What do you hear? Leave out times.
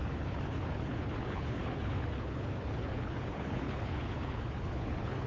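Light aircraft in flight heard from an externally mounted camera: a steady low engine and propeller drone under loud, even wind rush.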